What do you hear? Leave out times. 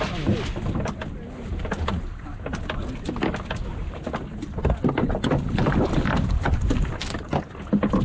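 Knocks and clatter as a handline and a hooked barracuda are hauled over the side of a wooden fishing boat, over a steady low rumble of wind and sea.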